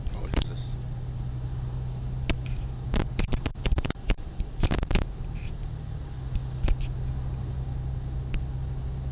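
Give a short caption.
Steady low drone of a car driving, heard inside the cabin.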